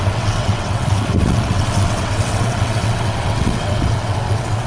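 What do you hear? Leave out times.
Heavy diesel engines of a tracked excavator and a Fuso dump truck running steadily while the excavator loads the truck.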